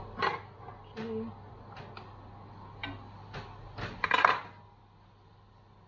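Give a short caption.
Metal kitchen utensils clinking and scraping against a pot and a slotted metal spatula working boiled bread dough.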